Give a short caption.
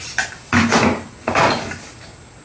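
Hard plastic clicks and knocks as a 30-amp shore power receptacle is handled and fitted into its black plastic housing.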